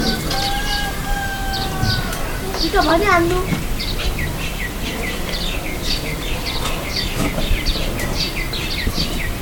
Birds and people getting ready in the morning in a small mountain village. Recording with Zoom H5.
Ghandruk, Nepal